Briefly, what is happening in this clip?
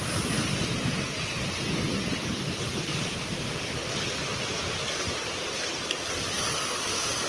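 Rough surf breaking and washing over a rock seawall, with wind buffeting the microphone.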